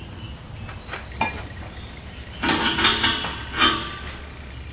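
Steel open-end wrench clinking and rattling against the brass air fittings as it is handled: a light click, then a short cluster of ringing metal clinks about halfway through.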